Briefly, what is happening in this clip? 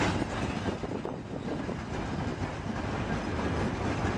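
Empty timber wagons of a long freight train rolling past close by: a steady rumble with wheels clacking over the rail joints.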